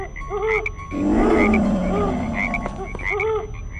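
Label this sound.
frog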